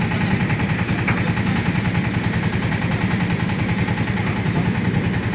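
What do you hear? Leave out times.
A boat's engine idling steadily, with a fast, even throb.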